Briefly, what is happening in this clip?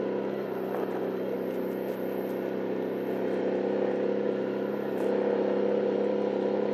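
ATV engine running at a steady, even pitch with no revving, as the machine is ridden at low speed, with a few faint light knocks.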